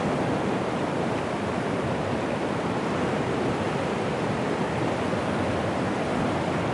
Mindo Forest Reserve, Équateur - Rio Mindo
the sounds of the river
Ecuador, 24 December 2014